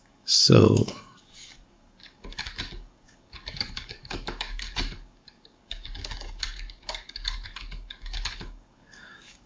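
Typing on a computer keyboard: quick runs of key clicks in a few bursts with short pauses between them, as shell commands are entered in a terminal.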